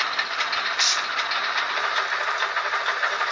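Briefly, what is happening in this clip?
ESU LokSound V5 Nano sound decoder playing a Baldwin VO-1000 diesel switcher sound through an 8x12 mm sugar cube speaker as the N scale model runs: steady engine sound with hiss.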